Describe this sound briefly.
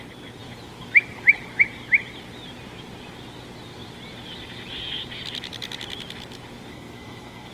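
Wild birds chirping in a steady background chorus.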